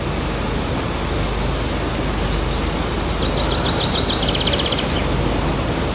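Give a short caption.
Steady outdoor background noise, an even hiss.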